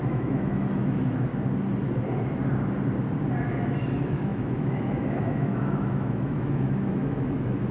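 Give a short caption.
R142 subway train standing at the station with its equipment humming steadily over a loud rumble.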